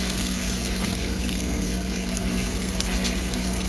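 Morel mushroom sauce boiling in a frying pan to reduce, a faint steady bubbling sizzle over a steady low hum.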